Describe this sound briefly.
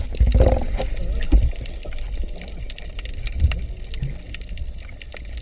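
Water heard underwater through an action camera's waterproof housing: a muffled low rumble of moving water with constant crackling and bubbling, and a few louder thumps.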